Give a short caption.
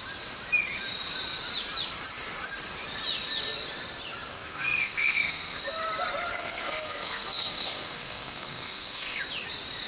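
Night-time outdoor ambience: a steady high chirring of insects throughout, with repeated short low calls and bursts of high chirps from night animals coming and going.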